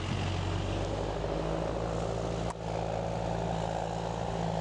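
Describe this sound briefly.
Farm tractor's diesel engine running steadily under load as it pushes snow with a front snow pusher.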